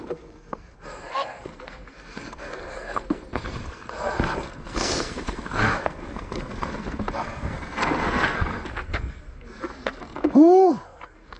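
Cube Stereo Hybrid 140 TM electric mountain bike rolling over rocky, gravelly trail: tyre noise on loose stone and the bike rattling, with irregular knocks. Near the end the rider lets out a loud sigh.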